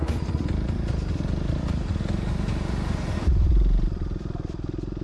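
KTM Duke 390's single-cylinder engine running at low speed as the motorcycle rides over a rutted, muddy dirt road. About three and a half seconds in there is a sudden loud low rumble, and after it the engine note is steadier and quieter.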